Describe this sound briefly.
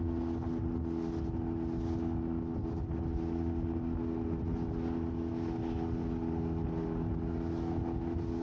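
Small fishing boat's engine running steadily at cruising speed.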